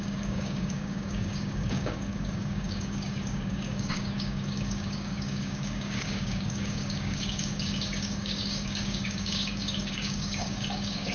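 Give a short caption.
Oil heating in a frying pan on a gas burner.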